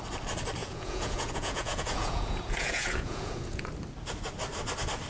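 Paintbrush scrubbing paint onto a stretched canvas in quick short strokes (scumbling): a dry, scratchy rubbing, with one louder scrape about two and a half seconds in.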